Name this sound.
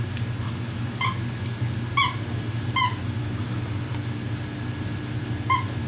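squeaky toy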